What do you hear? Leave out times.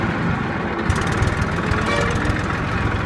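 Tractor engine running steadily as the tractor drives on.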